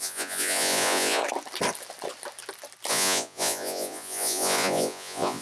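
Helium drawn in by mouth from a foil balloon in a few breathy rushes, with crinkling and clicks from the foil being handled.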